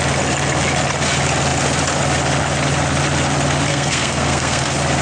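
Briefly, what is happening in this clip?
Farmall Super H tractor's engine running steadily as it pulls a McCormick-Deering grain binder, the binder's mechanism clattering as it cuts wheat and ties it into bundles.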